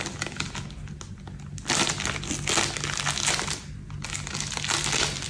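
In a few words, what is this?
plastic bag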